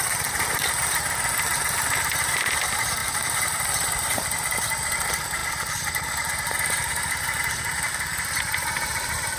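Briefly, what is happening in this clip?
Scale RC FJ40 crawler running, a steady mechanical hum and whine with scattered small clicks and knocks.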